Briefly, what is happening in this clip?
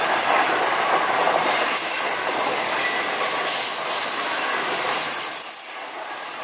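Passenger coaches rolling past close by: a steady rumble of wheels on rail with a clatter over the rail joints.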